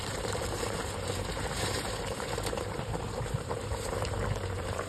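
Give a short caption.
Pot of snake eel and greens bubbling steadily over the heat.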